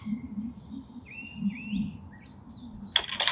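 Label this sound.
air rifle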